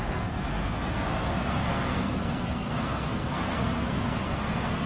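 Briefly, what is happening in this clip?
MAN 19.343 tipper truck's six-cylinder diesel engine running as the truck drives slowly and turns.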